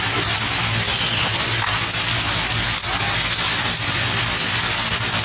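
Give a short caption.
Steady rain falling, an even hiss with scattered sharper drop ticks.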